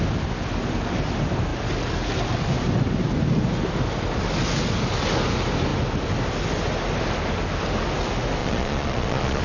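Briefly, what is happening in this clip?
Steady rush of water churned up by the cruise ship Costa Mediterranea passing close by, with wind on the microphone.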